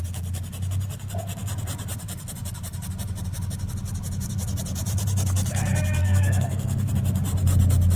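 Paintbrush scrubbing back and forth on stretched cloth as white paint is blended in, over a steady low hum that grows louder toward the end. About five and a half seconds in, a brief animal call is heard.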